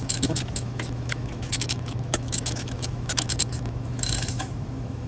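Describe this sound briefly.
Socket ratchet clicking in quick runs as a 10 mm bolt is turned down into a nylock nut on a steel compressor bracket.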